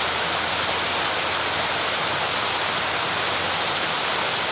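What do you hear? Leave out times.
Shallow creek running over rock ledges and small cascades.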